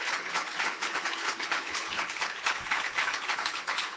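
Audience applauding: many hands clapping at a steady, even level.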